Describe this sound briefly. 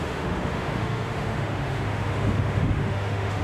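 A vehicle driving on a snow-covered street: a steady low engine hum with tyre noise on the snow.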